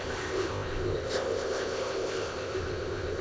Maribor, Slovenska ulica, laundry - cleaning machines
recorded at the open window of a laundry, noisy cleaning machines from the laundry
(SD702, DPA4060)
Maribor, Slovenia, 3 August, ~12:00